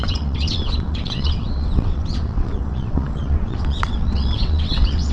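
Small birds chirping, many short overlapping calls, over a steady low rumble.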